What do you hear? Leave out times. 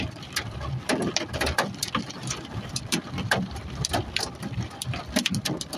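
Heavy rain striking a car's windshield and roof, heard from inside the moving car as a dense, irregular run of sharp drop impacts over the low rumble of the engine and tyres on the wet road.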